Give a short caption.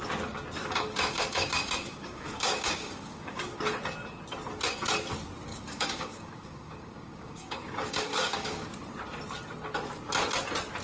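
Hydraulic breaker on a Komatsu PC200 excavator hammering concrete road pavement in bursts of rapid, evenly spaced blows, over the steady running of the excavator's engine.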